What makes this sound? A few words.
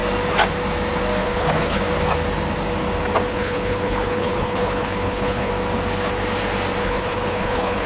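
spray can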